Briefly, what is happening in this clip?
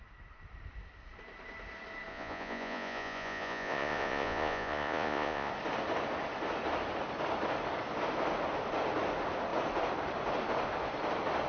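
JR Freight electric container train passing close by, its long string of container wagons rolling past with the wheels clacking steadily over the rail joints. It begins with a faint high whine that dips slightly in pitch as the train draws level.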